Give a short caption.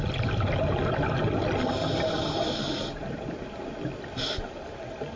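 Underwater sound of a scuba diver breathing through a regulator: exhaled bubbles rush out in bursts.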